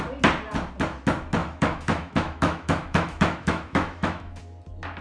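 Metal meat mallet pounding a raw chicken breast flat on a cutting board: about twenty quick, even strikes, roughly five a second, stopping about four and a half seconds in.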